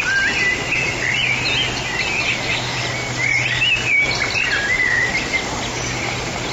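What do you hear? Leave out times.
Small birds chirping in short scattered calls over a faint steady low hum; no mooing is heard.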